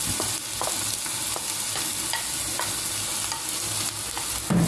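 Chopped mushrooms sizzling in a frying pan with butter, onion and garlic as they are scraped in off a plate and stirred with a plastic spoon, the spoon clicking against plate and pan about twice a second. A louder knock near the end.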